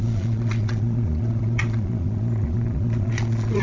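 A steady low hum with a few short, light clicks, and a woman saying 'nope' at the very end.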